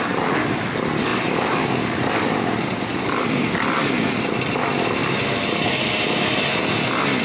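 Many motocross bikes revving at once, a dense mix of engines overlapping and rising and falling in pitch, as the riders hold them ready on the start line for the gate drop.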